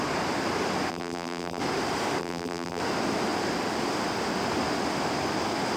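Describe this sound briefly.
Steady rushing noise of a swollen, muddy river.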